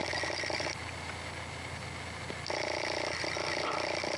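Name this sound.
machine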